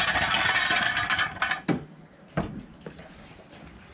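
Steel side-stand dolly for a motorcycle scraping and grating over paving stones as it is pulled from under the bike with its caster brake on. After that come a couple of sharp knocks and a few metal clanks near the end.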